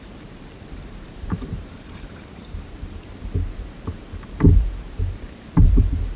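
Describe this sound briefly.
Kayak on calm water.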